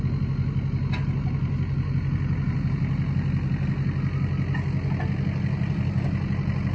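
Ford pickup truck's engine idling steadily, creeping in reverse as it backs a boat trailer down toward the water.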